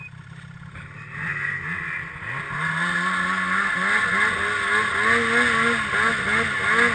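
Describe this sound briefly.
Snowmobile engine pulling away from a stop.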